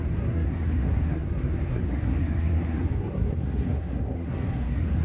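Tour boat's engine running at a steady drone, with wind rushing on the microphone.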